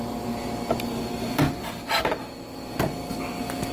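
A few clicks and knocks of a plunge saw being worked by hand, its plunge mechanism and plastic splinter guard shifting, the loudest knock about one and a half seconds in, over a steady faint hum.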